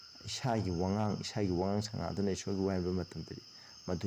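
A man speaking in Manipuri, from about half a second in until near the end, over a steady high-pitched drone of crickets that carries on beneath and between his words.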